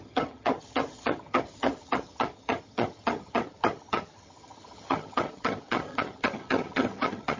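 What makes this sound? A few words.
hammer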